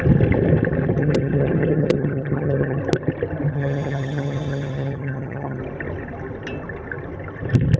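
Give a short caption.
Scuba regulator breathing underwater.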